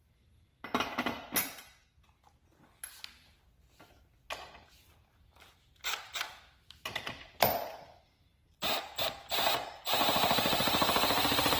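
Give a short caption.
Repeated clinks and clanks of steel parts, washers and nuts being handled as a wheel is fitted onto its axle.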